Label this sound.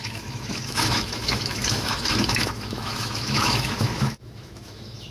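water tap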